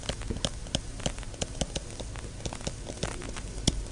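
A stylus tip tapping and scratching on a tablet screen during handwriting: a faint, irregular run of small ticks.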